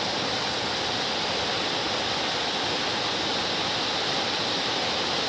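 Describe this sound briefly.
Shallow rocky mountain stream rushing over stones close by: a steady, unbroken rush of running water.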